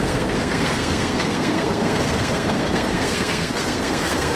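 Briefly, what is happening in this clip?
Cars of a mixed manifest freight train (tank cars, covered hoppers, boxcars, autoracks) rolling past close by: a loud, steady rumble of steel wheels on rail with clickety-clack over the rail joints.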